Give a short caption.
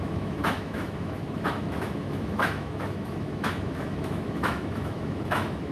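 Indesit IDC8T3 condenser tumble dryer running.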